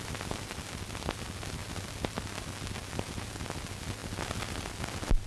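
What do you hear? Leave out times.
Surface noise of an old film soundtrack with no programme sound.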